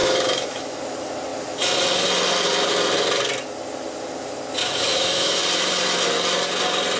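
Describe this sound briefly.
Wood lathe spinning a segmented bowl at about 1,200 rpm while a turning tool takes roughing cuts inside it, an interrupted cut through raw, protruding segment ends.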